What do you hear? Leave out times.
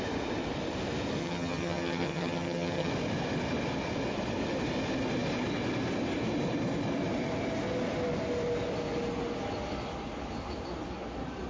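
A locomotive-hauled passenger train with double-deck coaches passes close by at speed, hauled by a Lok 2000 (Re 460-type) electric locomotive. Its wheels make a steady loud rumble on the track, with steady high-pitched tones above the rumble.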